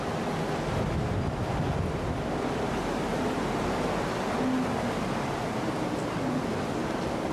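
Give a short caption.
Steady rushing room noise of an underground pedestrian passage, even throughout with no distinct sounds standing out.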